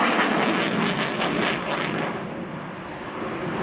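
Fighter jet passing overhead during a display: loud jet engine noise with a crackling rasp for the first couple of seconds, then fading somewhat.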